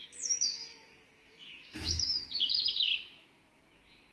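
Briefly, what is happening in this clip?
A small songbird singing in short, high chirping phrases of a few quick notes each, with pauses between them.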